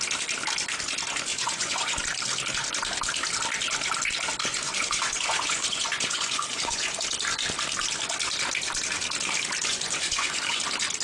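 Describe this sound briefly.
A stream of running water pouring and splashing steadily onto the spinning plastic blades of a small homemade hydroelectric turbine wheel, a continuous hiss with many small splashes and drips through it.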